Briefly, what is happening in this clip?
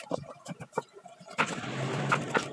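Kitchen knife slicing chayote on a wooden chopping board: sharp, irregular taps as the blade cuts through and strikes the board, about eight in all, over a faint low hum.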